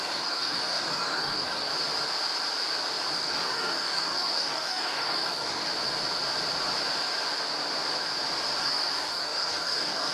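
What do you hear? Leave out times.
Indoor skydiving vertical wind tunnel running at flying speed: a steady, loud rush of air with a high whine through it, heard through the tunnel's glass wall.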